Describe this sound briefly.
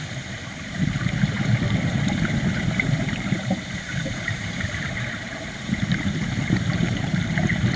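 Scuba regulator breathing heard underwater.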